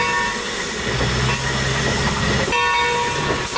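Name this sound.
steam locomotive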